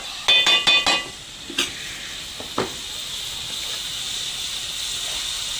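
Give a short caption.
A steel spoon stirring fish and onions in a metal pot, clinking and scraping against it.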